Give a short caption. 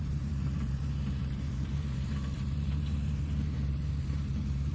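Tractor engine running at a steady speed: an even, low drone that holds the same pitch throughout.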